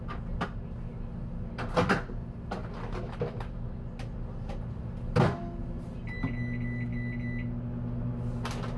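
Microwave oven being loaded and started: a clatter as the plate goes in, the door shut with a loud clunk about halfway, a short run of keypad beeps, then the oven running with a steady hum.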